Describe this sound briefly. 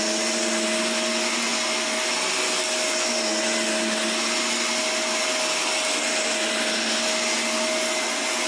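Upright vacuum cleaner running on carpet: a steady motor whine and suction hiss, the lower hum shifting slightly as it is pushed and pulled across the pile.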